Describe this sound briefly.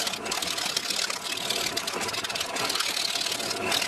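Wood lathe spinning a wet elm blank while a gouge cuts it, a continuous rough cutting and scraping of green wood with the lathe motor's steady hum underneath. The cut lets up briefly now and then.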